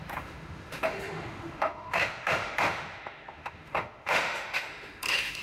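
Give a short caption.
Hand snips cutting thin steel body panel along a cut line: a series of sharp, irregular metal snips, a few louder ones with a brief metallic ring.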